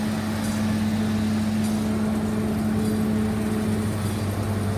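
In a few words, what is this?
train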